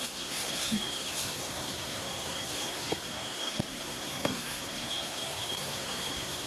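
A steady, even hiss with a constant high whine running through it, and a few faint soft ticks around the middle.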